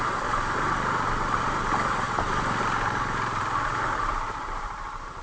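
Motorcycle engine running at low speed, with a steady wash of noise from the tyres moving through a flooded track; both fade about four and a half seconds in.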